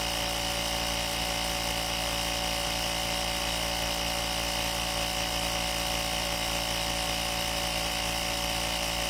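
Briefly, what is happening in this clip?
Electric tire inflator compressor running steadily, pumping the tire above normal pressure, to about 50 psi.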